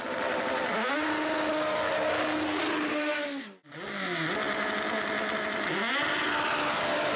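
Naturally aspirated Honda K-series four-cylinder engines in street-race Civics revving hard. The revs climb sharply and are held high and steady for a couple of seconds, then fall away. After a sudden cut they climb and hold again, with a short dip about two seconds later.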